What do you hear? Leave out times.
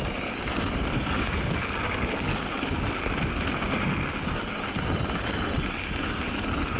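A mountain bike being ridden over a snowy forest trail: tyres hissing and crunching on the packed snow, wind buffeting the camera microphone, and scattered small clicks and rattles from the bike.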